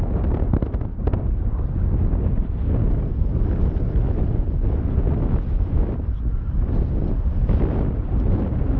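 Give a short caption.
Loud wind buffeting a chin-mounted action camera's microphone during a mountain bike descent, mixed with tyres rolling on loose dirt and frequent short knocks and rattles from the bike over bumps.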